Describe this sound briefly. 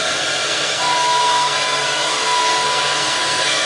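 Mantis 6010 crawler crane's engine running, heard from inside the operator's cab, with a steady beeping alarm throughout. A high whine comes and goes.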